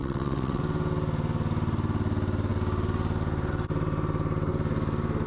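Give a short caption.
Small engine of a motorized hay bale feeding cart running steadily with an even, fast beat.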